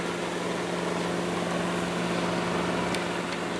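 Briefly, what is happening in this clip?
Diesel engines of Massey Ferguson four-wheel-drive tractors running steadily under load as they pull a 20-bottom plow through the soil.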